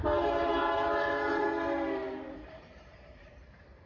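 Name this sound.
freight train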